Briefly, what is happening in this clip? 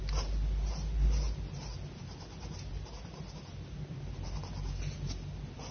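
Pencil scratching on paper in short, faint, irregular strokes as small shapes are drawn.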